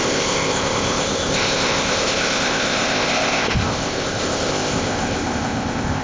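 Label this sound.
jet engine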